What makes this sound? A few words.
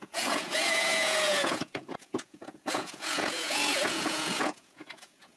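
drill driver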